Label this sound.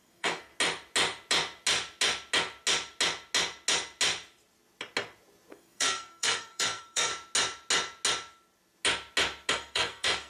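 hammer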